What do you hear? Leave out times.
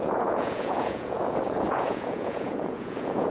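Springer spaniel splashing through shallow river water, with wind buffeting the microphone.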